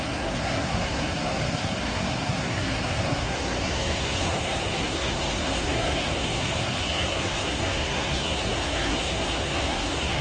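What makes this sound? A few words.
ambient noise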